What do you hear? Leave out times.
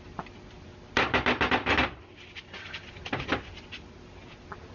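Small metal carburetor parts and a hand tool knocking and clinking on a hard work surface.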